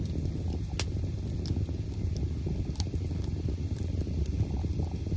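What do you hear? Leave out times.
Split-log wood campfire burning: a steady low rumble of flames with a few sharp crackles and pops from the burning wood.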